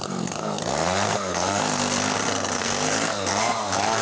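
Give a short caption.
Two-stroke chainsaw cutting through a felled tree trunk.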